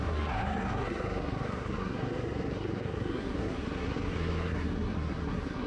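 Single-cylinder engine of a TVS Apache 160 motorcycle running steadily, its firing pulses even throughout.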